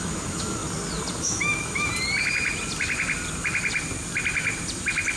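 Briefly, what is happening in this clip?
Wilson's snipe calling: a few scattered short notes.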